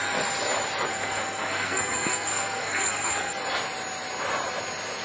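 AirX1 pipe-drying hot-air blower running, a steady rush of air with a faint motor whine, driving water out of the end of a long flexible hose.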